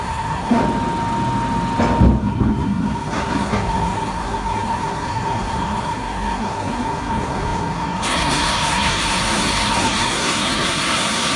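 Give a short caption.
Wood-log debarker and log-feeding conveyor machinery running: a steady motor hum with a whine and a few knocks.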